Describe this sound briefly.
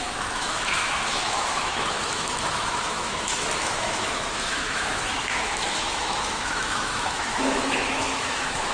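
Water drops falling into pooled water in a cave: a dense, steady patter of drips over a hiss of water, with a few louder single plinks.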